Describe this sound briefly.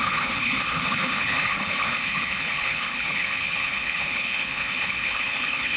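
RC model jet's turbine running steadily in flight, heard from a camera mounted on the airframe, a steady whine with air rushing over the camera housing.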